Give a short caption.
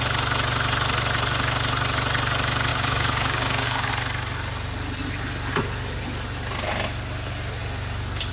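A 2010 Mazda BT-50's 3.0-litre turbo-diesel four-cylinder idles steadily.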